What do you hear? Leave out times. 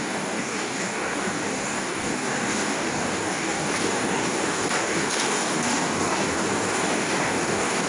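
Rushing mountain stream tumbling over rocks: a steady hiss of white water that grows steadily louder, with a few faint clicks over it.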